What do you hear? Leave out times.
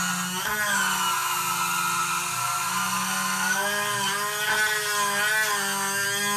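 Cordless electric screwdriver driving screws into a plastic tub's base.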